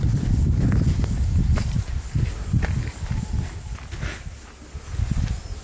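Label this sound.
footsteps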